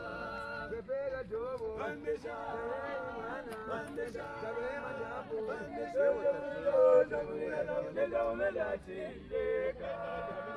Sinazongwe, Zambia - Voices singing in the dark...
walking home in the evening from Zongwe FM studio at Sinazongwe Primary, i hear singing by many voices in the dim light... i come closer and linger for a moment among the groups of young people... there had been a choir rehearsal at the Adventist church... now choir folk is still lingering in small groups continuing with their singing...
Southern Province, Zambia, 28 July 2018